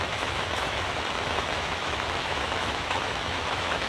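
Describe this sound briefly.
Steady rain falling on a fabric pop-up canopy overhead: an even hiss with a few faint drop ticks.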